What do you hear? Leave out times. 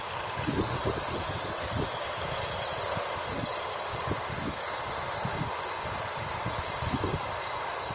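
New Holland 8360 tractor running with a McHale F5500 round baler working behind it, a steady mechanical hum, with gusts of wind buffeting the microphone.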